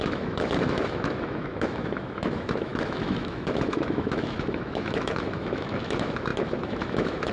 Recording from a rooftop in roughly the city center of Krakow. The excerpt starts around 3 minutes before midnight.
AB stereo recording (29cm) made with Sennheiser MKH 8020 on Sound Devices MixPre-6 II.